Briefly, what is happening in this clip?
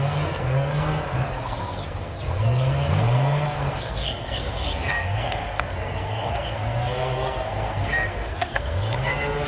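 Scaly-breasted munias calling: many short, high, thin chirps scattered throughout.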